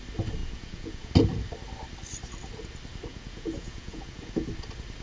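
Light, irregular knocks and small water slaps around a fishing boat, with one sharp knock about one and a half seconds in.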